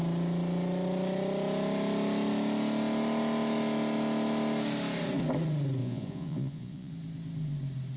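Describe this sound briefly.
Infiniti QX50's VQ37 3.7-litre V6 with the muffler removed, revved while parked and heard at the open exhaust tips.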